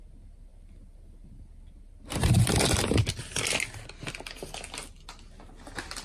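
Brown paper bag rustling and crinkling as it is handled, starting about two seconds in with a low thump, loud for about a second and a half, then fading into lighter rustles.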